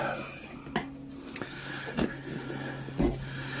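Screwdriver shafts knocking against a steel garden-cart wheel rim while prying the tire bead back over it: a few sharp knocks, the loudest near the end.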